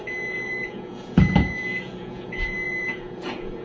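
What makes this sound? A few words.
appliance beeper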